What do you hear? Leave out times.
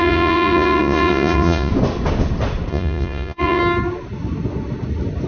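Moving passenger train's wheels rumbling and clattering on the track, heard from an open coach doorway.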